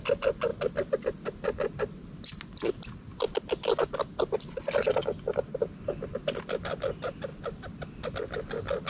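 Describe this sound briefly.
A squirrel gnawing and cracking a nut shell.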